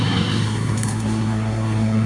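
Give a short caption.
Ford LTD's engine idling with a steady low hum.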